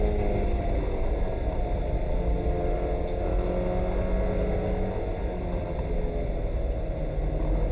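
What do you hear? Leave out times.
Mazda Miata race car's four-cylinder engine heard from inside the cabin, its pitch climbing and dropping several times as it accelerates and slows for corners, over a heavy low rumble.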